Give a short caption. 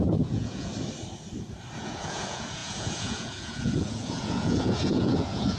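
Airbus A380's jet engines heard from beside the runway during the landing roll-out.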